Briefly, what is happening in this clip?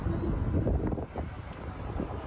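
Low rumble of a car moving, heard from inside the cabin, with road and engine noise.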